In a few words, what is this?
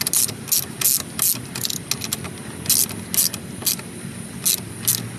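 hand tools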